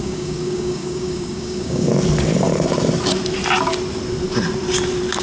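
Sleeping puppy snoring: one fluttering snore lasting about a second, starting about one and a half seconds in, between quieter breaths.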